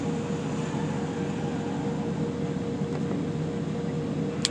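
Steady low machinery hum inside a truck cab, with a faint steady tone above it. A single sharp click near the end.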